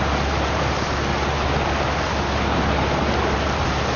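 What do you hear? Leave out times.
A boat's motor hums steadily under wind buffeting the microphone and water rushing past the hull of the moving boat.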